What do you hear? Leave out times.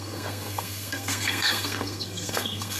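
A steel ladle stirring mutton and yogurt in a metal pot, scraping and knocking against the sides with a few sharp clinks, over a steady low hum.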